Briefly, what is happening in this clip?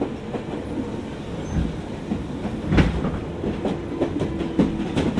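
Jomo Electric Railway 700 series electric train (ex-Keio 3000 series) running between stations: a steady rumble of wheels on rail with a faint steady hum, broken by irregular clicks and knocks as the wheels cross rail joints.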